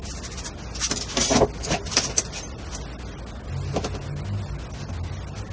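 Leather sheath pieces handled and laid down on a wooden workbench: a short run of rustling scrapes and knocks, then soft low handling noise and a single click near the end.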